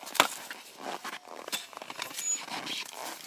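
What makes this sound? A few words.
footsteps in snow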